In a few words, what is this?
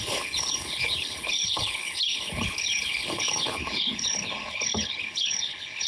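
bee-eater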